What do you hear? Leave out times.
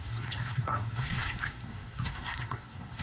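Gloved hand mixing raw chicken pieces in a wet spice marinade in a bowl: faint, irregular wet squelches and clicks.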